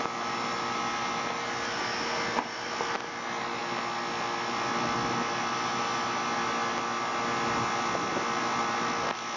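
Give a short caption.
3-ton Sanyo split-system condensing unit running steadily.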